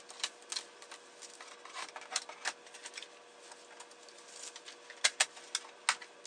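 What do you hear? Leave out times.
Blue packing tape being peeled off an Epson WorkForce Pro WF-4830 printer's plastic panels, with dense irregular crackles and sharp clicks.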